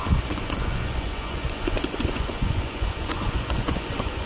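Computer keyboard keystrokes: faint, sparse clicks in small clusters of a few at a time as a word is typed.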